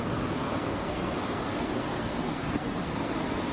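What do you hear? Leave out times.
Steady, loud ramp machinery noise from aircraft refuelling equipment.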